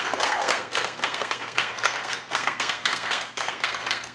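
Audience applauding at the end of a spoken-word poem, with a short cheer about half a second in; the clapping slowly dies down.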